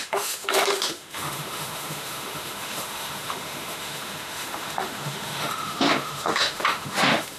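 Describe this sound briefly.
A stainless steel saucepan and utensils clatter and knock while sliced carrots go into a pot of simmering water.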